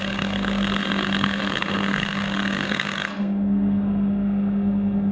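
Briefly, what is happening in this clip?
MIG welder (Hobart Handler 210 MVP) welding a steel angle-iron frame, the arc giving a frying crackle in three runs.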